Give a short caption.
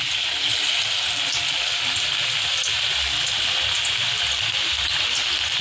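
Battered chicken pakora pieces deep-frying in hot oil.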